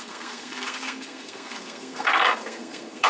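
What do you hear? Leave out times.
Cloth rubbing on wet, glossy ceramic floor tiles while they are wiped clean, giving a series of short, high squeaks.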